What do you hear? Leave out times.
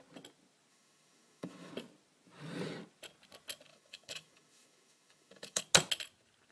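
Hands fitting a plastic bayonet quick-release payload mount onto a multicopter frame: irregular clicks, clacks and rubbing of plastic and metal parts.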